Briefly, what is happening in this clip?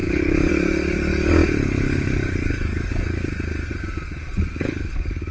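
Dirt bike engine running at trail speed, the throttle opening and closing over and over, with a few knocks and rattles from the bike over the rough ground.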